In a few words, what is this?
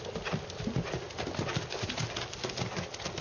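horse hooves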